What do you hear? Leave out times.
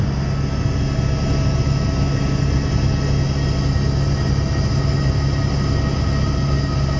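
Helicopter's engine and main rotor running steadily in cruising flight, heard from inside the cabin as a loud, constant hum with a few steady tones over it.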